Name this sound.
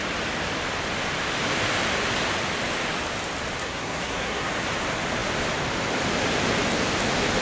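wind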